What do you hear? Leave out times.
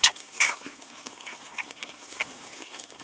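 A large flock of western jackdaws calling in dense, overlapping bursts as they squabble over food.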